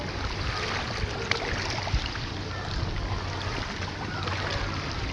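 Shoreline ambience: calm seawater lapping among rocks under an even rushing hiss, with a few faint small splashes.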